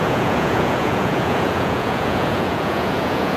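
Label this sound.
rushing water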